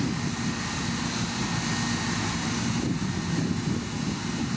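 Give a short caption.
Steady machinery drone with a constant low hum, from fish plant equipment running.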